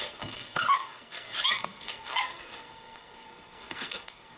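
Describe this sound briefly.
Plush duck squeaky toy squeaking in short clusters as a Labrador bites down on it, each squeak a brief squeal that drops in pitch.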